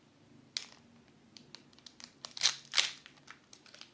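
Foil Pokémon booster pack wrapper being torn open and crinkled by hand: scattered small clicks and crackles, with a louder crinkling rustle about two and a half seconds in.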